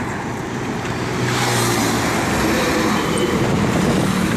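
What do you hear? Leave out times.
Highway traffic.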